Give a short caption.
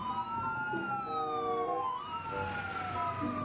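Fire engine sirens wailing, several overlapping tones gliding up and down in pitch.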